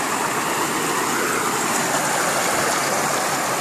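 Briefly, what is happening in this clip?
Steady rushing of a river flowing over a small waterfall.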